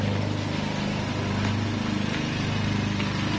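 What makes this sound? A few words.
engine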